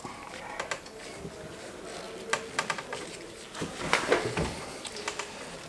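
Gloved hands working a rubber dust seal down onto a scooter fork leg: scattered light clicks and rubbing, with a busier cluster of knocks about three and a half seconds in.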